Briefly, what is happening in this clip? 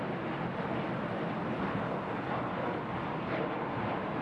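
Jet airliner engines running.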